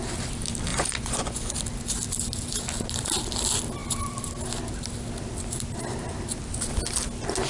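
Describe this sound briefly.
Soft, scattered crunches and crackles of hands dropping tulip bulbs into a hole of loose, gritty soil and brushing the dirt, over a faint steady hum.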